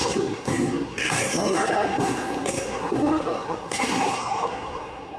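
Badminton doubles rally in a large indoor hall: several sharp racket hits on the shuttlecock at irregular intervals, over players' footsteps on the wooden court and their voices calling. The sound cuts off suddenly near the end.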